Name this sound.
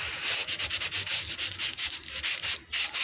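rubbing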